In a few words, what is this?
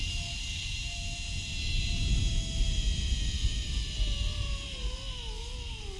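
zipline trolley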